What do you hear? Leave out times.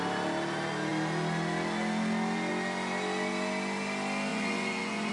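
Turbocharged 2.5-litre flat-four of a Subaru Legacy GT making full-throttle power runs on a chassis dyno. There are three runs in a row.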